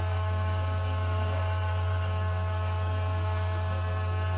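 Steady electrical mains hum with a buzzy stack of overtones from the recording chain, unchanging throughout, with no speech.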